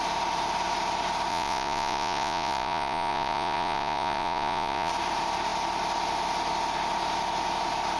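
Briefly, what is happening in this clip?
Spray-painting equipment running loud and steady: a constant machine whine under the hiss of the paint spray gun.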